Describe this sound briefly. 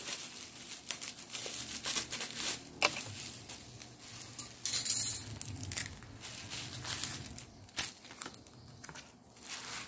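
Bubble wrap crinkling and a kraft cardboard mailer box being folded and handled, with many scattered sharp clicks and taps from the cardboard and plastic.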